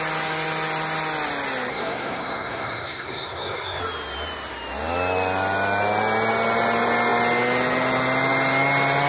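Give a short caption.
Handheld gas leaf blower running at full throttle into a 6.0 Power Stroke diesel turbocharger on a wood-fired burn barrel, with the turbo's high whine climbing as it spools.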